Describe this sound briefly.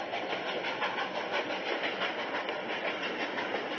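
A train running on the rails.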